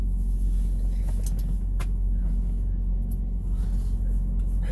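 Semi truck's diesel engine idling, a steady low hum heard inside the cab, with a few brief clicks and faint rustling of clothing as a sweater is pulled off.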